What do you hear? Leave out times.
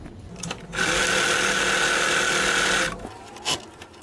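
Domestic electric sewing machine stitching fabric in separate runs, starting and stopping.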